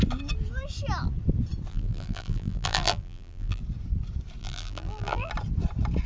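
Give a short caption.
Scattered sharp knocks and clicks over a low rumble.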